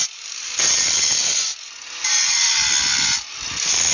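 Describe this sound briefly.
Ryobi angle grinder cutting V-grooves into a granite stone.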